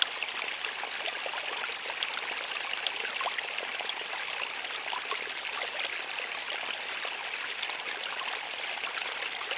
Chez Lemaitre, Saint-Pierre-la-Bourlhonne, Ruisseau
Creek, water, Auvergne
France, 17 August 2010, ~23:00